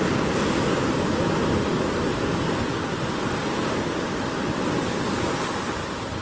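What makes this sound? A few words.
ocean waves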